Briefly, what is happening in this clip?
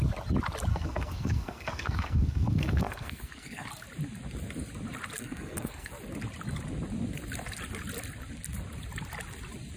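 Small waves lapping and splashing against the hull of an Intex Challenger K1 inflatable kayak, in irregular little slaps.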